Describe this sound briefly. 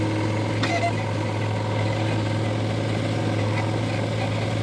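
Diesel engines of a backhoe loader and a farm tractor running steadily at low revs.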